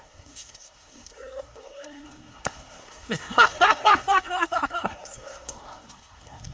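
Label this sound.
voice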